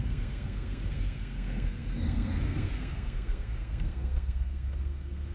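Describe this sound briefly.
Car driving on a snowy street.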